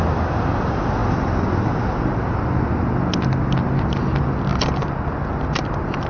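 Cars passing on a busy road, a steady low rumble of traffic. Two sharp clicks about a second apart are heard past halfway.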